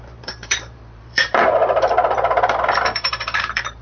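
Metal brew head and portafilter of a Flair Neo espresso maker being handled over a glass bowl. A few light clicks, then a sharp knock about one and a half seconds in, followed by about a second and a half of rapid clattering and a few more clicks near the end.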